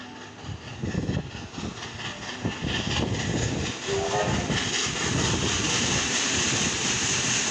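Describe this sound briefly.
NSW 32 class 4-6-0 steam locomotive 3265 and its train passing through a station.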